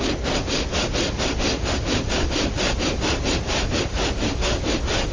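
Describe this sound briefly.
Breath of fire (kapalabhati).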